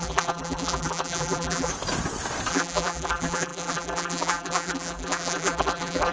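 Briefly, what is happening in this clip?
Toboggan sled riding down a metal slide chute: a continuous rumble of its wheels on the track with many small rattles and knocks.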